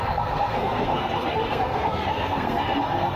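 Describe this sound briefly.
Ambulance siren in a fast yelp.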